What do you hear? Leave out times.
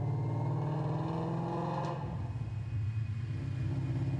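2013 Ford Mustang GT's 5.0 V8 running through BBK headers, X-pipe and VariTune mufflers.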